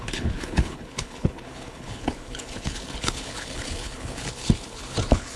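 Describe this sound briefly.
Trading-card box being opened and handled by hand: irregular clicks, taps and knocks of the packaging.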